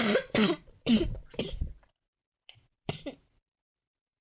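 A woman coughing hard: about four harsh coughs in quick succession, then two smaller ones about three seconds in. She has a cold.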